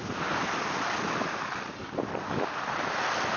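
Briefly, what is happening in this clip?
Wind rushing and buffeting over the microphone of a camera moving fast down a ski slope, with the hiss of sliding over snow underneath.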